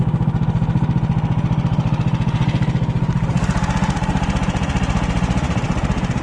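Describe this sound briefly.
Off-road vehicle's engine running steadily with an even, fast pulse.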